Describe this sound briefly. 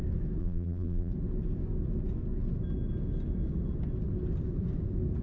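Inside the cabin of an Airbus A330-203 slowing after landing: a steady low rumble from the GE CF6-80E1A3 engines and the wheels rolling on the runway.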